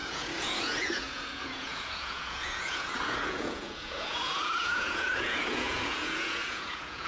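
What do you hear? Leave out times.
Radio-controlled cars running on a track, their motors whining up and down in pitch as they speed up and slow down.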